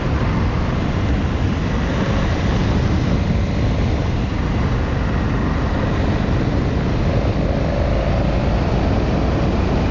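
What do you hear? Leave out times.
KTM 1290 Super Adventure's V-twin engine running under way, its note rising and falling a little through the bends, under heavy steady wind noise on the microphone.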